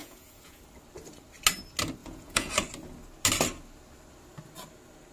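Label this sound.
ladle and pot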